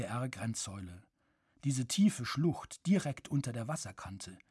eckertalsperre - staumauer
Produktion: Deutschlandradio Kultur/Norddeutscher Rundfunk 2009
Altenau, Germany